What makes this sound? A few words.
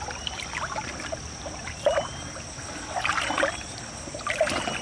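chicken, water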